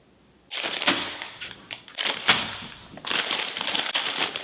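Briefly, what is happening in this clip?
Sealed plastic bags of Lego pieces being handled and dropped onto a cloth-covered surface: crinkling plastic with thuds and sharp clicks of the loose bricks inside.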